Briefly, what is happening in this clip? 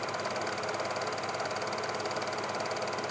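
Super 8 film projector running, a steady, unchanging mechanical whirr.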